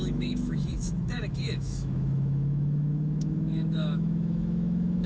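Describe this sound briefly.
Car engine heard from inside the cabin while driving.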